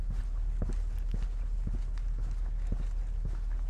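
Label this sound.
footsteps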